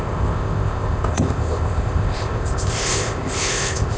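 Fingertips rubbing a paper sticker flat onto a planner page, a soft dry rubbing, with a light tap about one and a half seconds in and stronger rubbing in the second half.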